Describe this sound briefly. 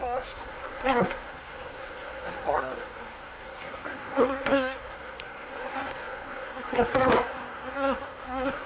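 Honey bees humming steadily around a hive that has just been opened and worked. Several sharp wooden knocks come through it as the hive boxes and lid are set in place.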